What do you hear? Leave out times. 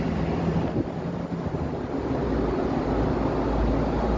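Motor vehicle noise: engines running with a steady low rumble and hum.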